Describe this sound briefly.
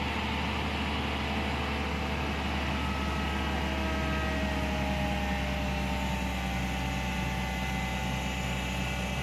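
Hitachi hydraulic excavator's diesel engine running steadily, with whining tones from the working hydraulics that rise and fall as the arm moves.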